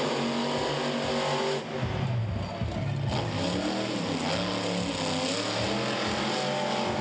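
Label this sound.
monster truck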